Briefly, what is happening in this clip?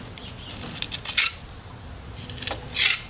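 Tuck-point trowel scraping and tapping.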